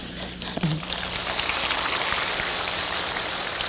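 Audience applauding. The clapping builds up about a second in and then holds steady.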